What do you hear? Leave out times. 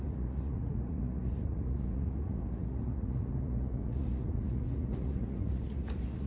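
Steady low rumble of a moving car's engine and tyres on the road, heard from inside the car's cabin, with a few faint ticks.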